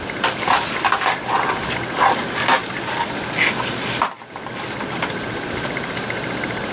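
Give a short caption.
Plastic deco mesh rustling and crinkling as it is handled and worked onto a wire wreath frame, with scattered small clicks and taps throughout.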